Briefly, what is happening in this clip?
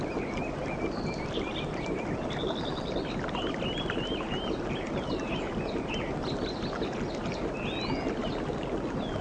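Steady sea surf washing onto a beach. Birds call over it off and on.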